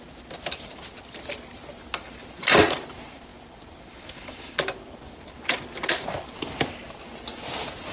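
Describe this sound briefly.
Scattered sharp plastic clicks and clacks of a Realistic dual cassette deck being worked by hand, its cassette door and push-buttons operated and a cassette handled. The clicks come in small clusters.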